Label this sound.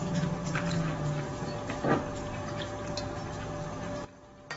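tableware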